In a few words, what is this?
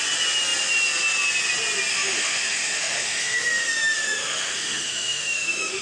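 washing machine motor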